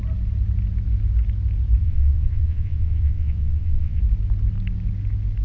Mic/Recorder: Aquarian H2A / Fostex FR-2LE
10 June, 13:00